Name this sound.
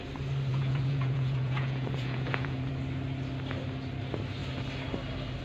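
parakeet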